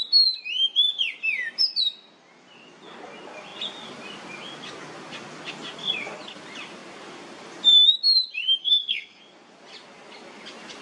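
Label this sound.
magpie-robin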